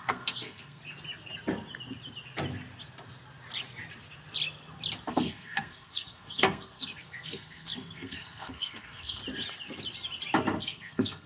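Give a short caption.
Small birds chirping, with scattered sharp clicks and knocks throughout.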